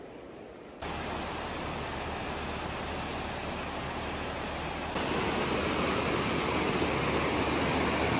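Fast glacial river rushing over rocks, a steady wash of water noise that comes in suddenly about a second in and grows louder again about five seconds in. Before it, a quieter steady outdoor hiss.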